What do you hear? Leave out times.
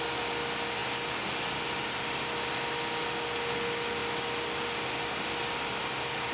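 GMP SG-1000/400 hydraulic surface grinder running, with its spindle motor and hydraulic pump driving the wheel and traversing the table. It makes a steady hum and hiss with a single held tone.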